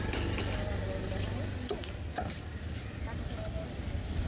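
A heavy fish knife chopping through tuna into a wooden chopping block: sharp knocks about one and a half seconds in, again half a second later, and once near the end, over a low steady rumble.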